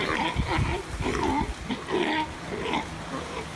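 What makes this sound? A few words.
sea lion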